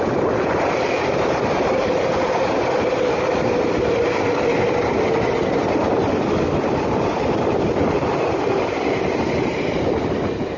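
Electric passenger train passing close by on the rails: a loud, steady rush of wheels on track with a steady hum.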